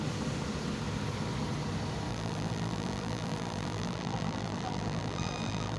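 Heavy engine machinery running steadily with a constant low hum at a drilling site, and a brief high-pitched beep sounding twice near the end.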